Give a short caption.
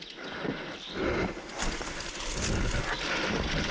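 Mountain bike rolling down a dirt singletrack covered in dry leaves: tyres crunching through leaves and over roots, with irregular knocks and thuds from the bike.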